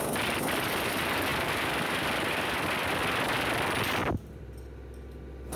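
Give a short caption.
Pneumatic chipping hammer hammering rapidly on hardened concrete inside a steel transit mixer drum, breaking it off the drum wall.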